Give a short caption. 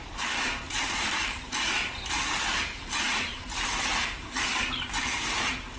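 Hand milking a cow.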